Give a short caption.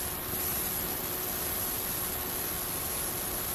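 Steady, even hiss with a thin high whine running through it, holding a constant level.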